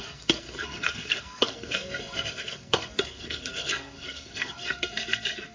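A spatula stirring eggs in a frying pan, with many quick sharp clicks and scrapes against the pan. The stirring stops about five and a half seconds in.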